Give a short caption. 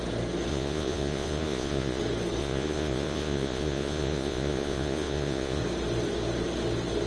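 Steady hum of the rolled-ice-cream machine's cold-plate refrigeration unit.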